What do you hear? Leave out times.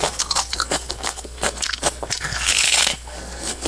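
Crisp, rapid crunching of raw red onion being bitten and chewed close to the microphone.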